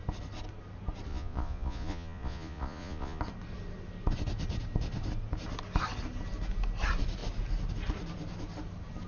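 Pencil writing on paper: irregular short scratchy strokes and light taps.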